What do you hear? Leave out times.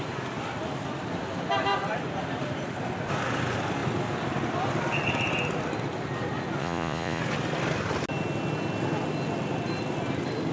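Busy street at night: a steady wash of passing motorbike and car traffic.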